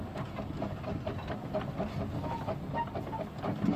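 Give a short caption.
Kerr Stuart Wren-class narrow-gauge steam locomotive running along the line, heard from its footplate: a steady rhythmic beat with the clatter of wheels on the rails.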